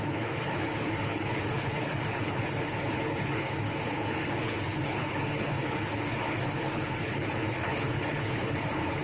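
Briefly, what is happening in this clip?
Steady machine hum of a running fan or blower, even and unchanging.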